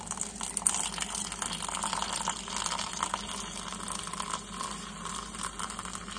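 Hot milk poured in a thin stream into a glass mug of whipped instant coffee: a faint, steady pouring and splashing.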